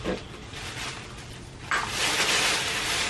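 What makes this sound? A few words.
plastic bag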